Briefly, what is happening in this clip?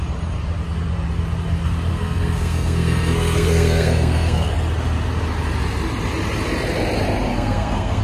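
Motor vehicle engines from passing road traffic: a steady low drone.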